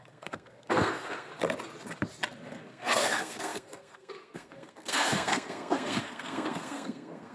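Cardboard shipping case being opened and handled by hand: several bouts of scraping and rustling cardboard, with a few sharp knocks and clicks between them.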